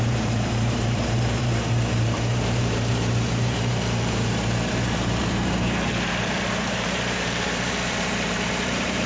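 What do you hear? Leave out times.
John Deere 4045TF270 four-cylinder turbocharged diesel in a Kohler standby generator set, running steadily at constant speed with a deep, even hum.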